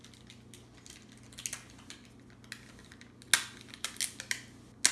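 Clear packing tape being handled and pulled off its roll: a few faint clicks, then short, sharp crackling rips from about three and a half seconds in, loudest near the end.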